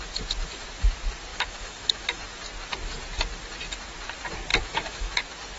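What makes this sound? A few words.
ski gear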